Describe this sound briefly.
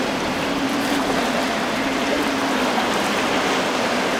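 Outboard motor running at a steady, slightly wavering pitch, over the wash of choppy water and wind.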